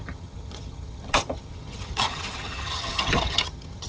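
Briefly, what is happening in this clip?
Sony mini CD player's disc tray being loaded.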